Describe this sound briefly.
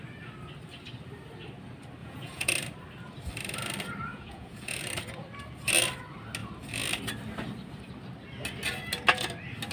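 Scattered light metallic clicks and clinks from a steel square and metal stair-nosing trim being handled and set in place for pencil marking.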